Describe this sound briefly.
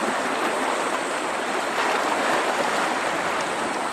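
Small ocean waves lapping and washing on a shoreline: a steady wash of water with gentle swells in level and small splashes now and then.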